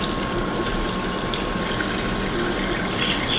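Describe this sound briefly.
Water pouring steadily from a glass jar into a large stainless steel stockpot of cubed raw beef fat, the water added to keep the fat from scorching on the bottom as it renders.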